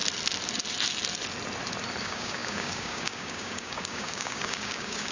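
Momos (dumplings) pan-frying in oil on an electric grill pan: a steady, dense sizzle and crackle of hot oil.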